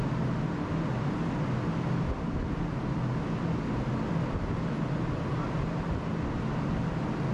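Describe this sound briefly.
A ship's machinery running with a steady low hum and a faint steady whine above it, unchanging in level.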